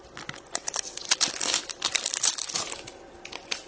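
Printed wrapper being torn and peeled off a plastic toy surprise egg: a run of irregular crinkling crackles, thickest in the middle.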